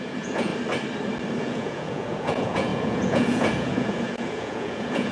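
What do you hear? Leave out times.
LNER InterCity 225 train of Mark 4 coaches rolling past at close range, its wheels clicking over rail joints in a clickety-clack over a steady rumble.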